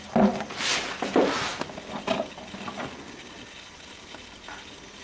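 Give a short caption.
Scattered rustles, clicks and light knocks of hand-held camera handling and fumbling with equipment, at irregular intervals, with no television sound.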